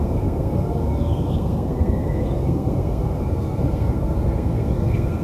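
Steady low outdoor rumble with a few faint bird chirps over it.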